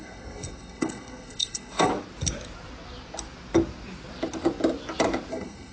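Metal tools clinking and clicking against a small screw and nut on a car's fuel filler cap hinge: a screwdriver and adjustable wrench being set onto the screw head and nut. The sharpest clink comes about one and a half seconds in, followed by a run of small clicks as the wrench works the nut.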